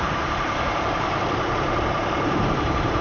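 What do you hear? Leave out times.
Semi truck's diesel engine running steadily.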